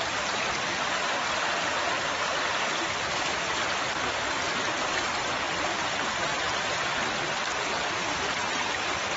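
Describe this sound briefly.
Running water of the Mississippi River rushing steadily.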